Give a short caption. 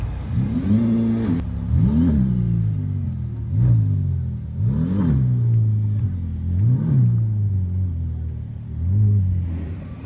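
A supercar's engine idling and being blipped.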